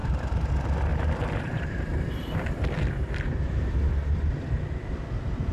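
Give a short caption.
Traffic noise heard while riding a motorcycle along a busy road: a steady low engine-and-road rumble.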